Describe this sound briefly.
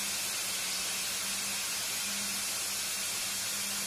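Stand-mounted diamond core drill running steadily as its core bit grinds a large hole through a masonry wall.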